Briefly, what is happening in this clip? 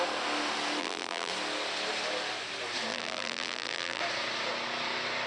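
Two V8 muscle cars at full throttle in a drag race, a 1972 Ford Gran Torino Sport and a 1962 Chevrolet Corvette with its small-block V8, heard from the grandstand as they run down the track. The engine notes shift in pitch several times along the run.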